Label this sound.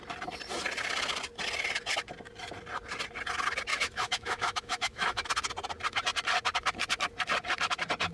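grater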